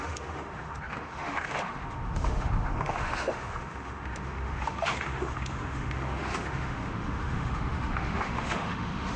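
Flowing river water with a low, uneven wind rumble on the microphone, and scattered light clicks.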